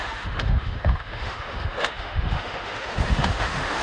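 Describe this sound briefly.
Shallow stream running over stones while a puppy wades through it, its paws splashing now and then, with wind gusting on the microphone.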